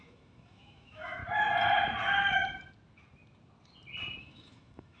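A rooster crowing once, a long call of about a second and a half, followed about a second later by a shorter, fainter call.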